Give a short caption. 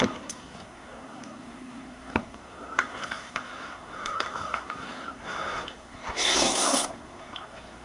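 Close-miked chewing and biting of ramen noodles in soup, with many short wet mouth clicks.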